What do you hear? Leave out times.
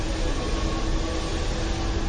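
Subway train standing at an underground platform.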